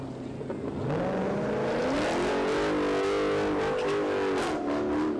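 Dodge Charger's engine revving up sharply about a second in and held at high revs in a burnout, with tyre noise; the revs dip briefly near the end and climb again.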